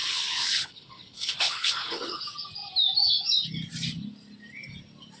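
Fresh taro stalks being sliced on a boti, a fixed upright blade: a crisp scraping cut near the start, then a couple of sharp snaps. A few high chirps about three seconds in are the loudest moment.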